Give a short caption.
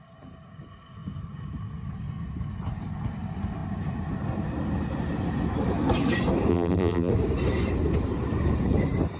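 A steam locomotive hauling coaches approaches and passes close by.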